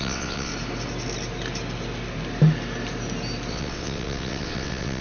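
Paint marker scratching faintly as it draws marks on the metal pinion shaft and housing of a steering rack, with a few small squeaks early on, over a steady low hum. A short dull thump comes about two and a half seconds in.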